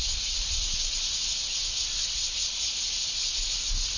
Ziqiang Rd., Guanshan Township - Cicadas sound
Traffic Sound, Cicadas sound, Hot weather, small Town
Zoom H2n MS +XY